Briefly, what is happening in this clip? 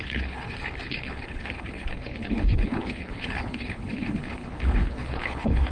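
Steady hum of a cable car gondola running along its cable, heard from inside the cabin, with several short low thumps scattered through it.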